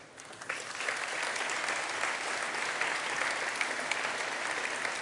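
Audience applauding, setting in about half a second in and carrying on steadily.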